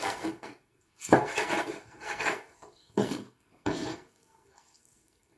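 Kitchen knife slicing through a peeled orange on a wooden cutting board: a series of short cutting strokes, the blade rasping through the fruit and scraping on the wood.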